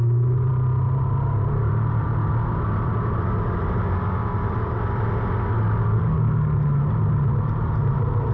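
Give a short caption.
Tube-frame dirt-track racing car's engine running hard under load at high revs, heard from under the car.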